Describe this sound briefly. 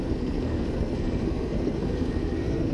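Helicopter engine and main rotor running loud and steady as it descends and sets down on the landing pad, picked up by a camera mounted outside the cabin.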